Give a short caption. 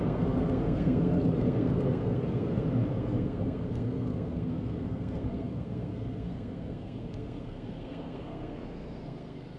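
Cabin noise of a Suzuki Alto Turbo RS (HA36S) on the move, its 660 cc turbocharged three-cylinder engine humming under steady tyre and road noise.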